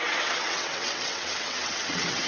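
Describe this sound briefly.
Extra 260 aerobatic monoplane's piston engine and propeller passing low overhead.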